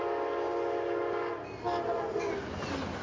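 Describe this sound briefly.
Pan Am Railways EMD SD40-2 locomotive sounding its Leslie RS3L air horn for a grade crossing.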